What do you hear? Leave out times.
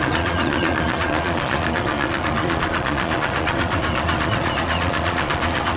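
Norfolk & Western 611, a Class J steam locomotive, approaching at speed.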